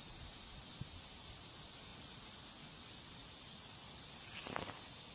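Steady high-pitched hiss of lawn sprinkler heads spraying water, with a soft tick about four and a half seconds in.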